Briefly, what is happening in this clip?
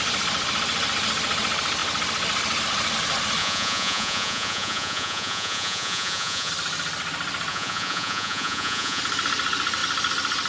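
Coffee huller machine running steadily while hulling dry coffee, green beans pouring out of its perforated outlet chute.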